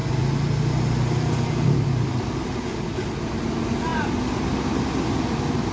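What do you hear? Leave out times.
Hino heavy truck's diesel engine working through deep mud.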